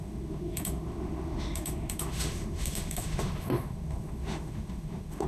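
Scattered light clicks at a computer, as of a mouse and keys, the loudest about three and a half seconds in, over a faint steady hum.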